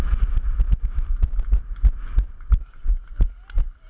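Wind buffeting a GoPro's microphone as its wearer sprints, with rhythmic thumps from the running strides at about three a second.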